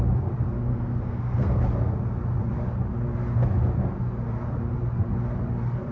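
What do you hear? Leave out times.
Hyundai i30N's turbocharged four-cylinder engine running through a custom valved exhaust with the mid-resonator deleted. It makes a deep, low drone whose pitch rises and falls several times as the revs change.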